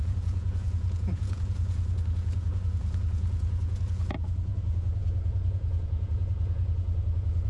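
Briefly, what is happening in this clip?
Farm utility vehicle's engine running steadily at idle, a low even rumble.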